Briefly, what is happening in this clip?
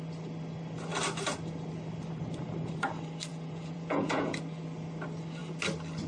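Scattered metallic clicks and knocks of hand tools working on a haul truck's battery clamp and bracket bolts, over a steady low machine hum.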